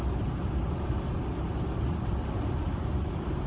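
Steady road and wind noise heard inside a Tesla Model X cabin at freeway speed. A short click comes at the very start.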